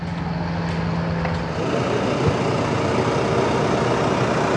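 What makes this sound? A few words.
engine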